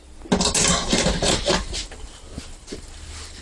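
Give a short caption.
Scratchy rustling and light clicking as fried pieces are handled out of a wire fry basket.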